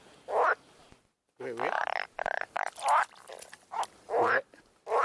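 Pond frogs croaking: a quick series of about ten short calls, one after another with brief silent gaps, as the frogs answer each other.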